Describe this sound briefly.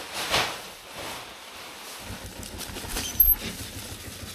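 Tent fabric rustling and tent poles clattering as a dome tent is taken down.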